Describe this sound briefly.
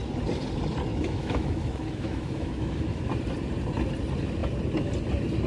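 Narrow-gauge train carriages rolling past with a low rumble and scattered wheel clicks.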